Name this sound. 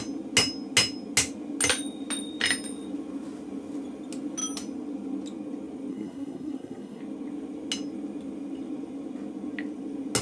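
hammer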